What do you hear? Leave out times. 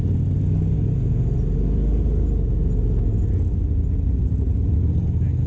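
Polaris RZR Turbo side-by-side engine running at low speed, its pitch rising and falling with the throttle.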